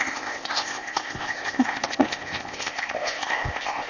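Twenty-day-old puppies eating soft food from a trough, with faint wet smacking and lapping: scattered small clicks and short blips.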